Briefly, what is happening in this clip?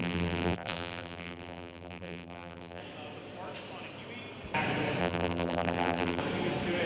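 Voices of people talking in a large hangar over a steady low hum.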